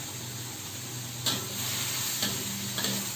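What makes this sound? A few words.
stir-frying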